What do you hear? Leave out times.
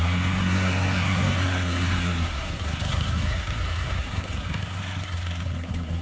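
Polaris Ranger 6x6 side-by-side's engine running at low speed as the heavily loaded machine crawls down a steep, rocky trail. The engine note rises and falls a few times with the throttle.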